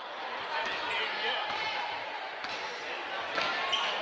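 Gym crowd chatter with a basketball bouncing on the hardwood court, a few sharp thuds standing out in the second half.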